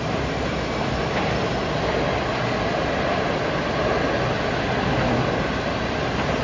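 Passenger coaches of a train rolling past at speed: steady wheel-on-rail running noise that holds even throughout.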